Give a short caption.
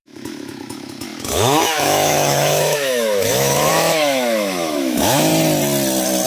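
Chainsaw revved up and down several times.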